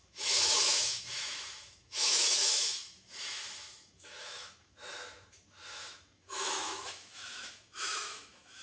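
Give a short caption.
A man breathing hard, recovering after a set of burpees.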